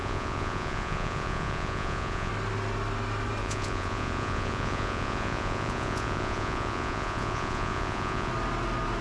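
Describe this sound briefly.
Fiatagri 100-90 tractor's six-cylinder diesel engine running steadily under way, heard from inside the cab.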